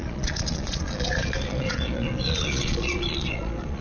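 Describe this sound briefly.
Small birds chirping a few times, short high falling notes, over a steady low background noise, with scattered short crisp clicks.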